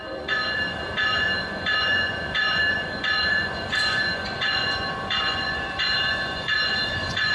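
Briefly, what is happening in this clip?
Passing Amtrak California bilevel passenger train: a short horn blast from the leading cab car.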